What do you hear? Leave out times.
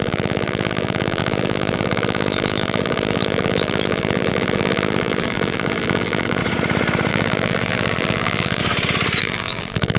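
Tractor engine running steadily.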